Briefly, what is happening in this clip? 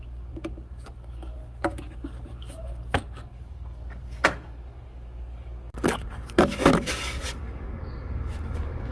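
Scattered clicks and knocks of hoses, plastic clips and parts being handled in a car's engine bay.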